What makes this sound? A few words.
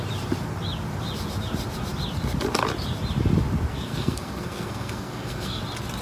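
bird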